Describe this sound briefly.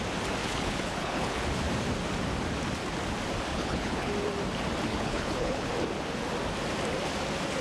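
Triple Mercury 350 hp outboards on a Conch center-console boat running at speed through choppy water.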